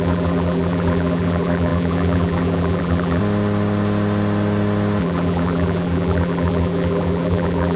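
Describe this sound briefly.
Engine and propeller of a small light aircraft running steadily at cruise power, heard from inside the cockpit, with one constant pitch and no change in power.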